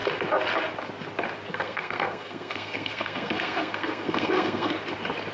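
Irregular small knocks, clicks and rustling of papers and objects being handled as a desk is searched, scattered unevenly with no steady rhythm.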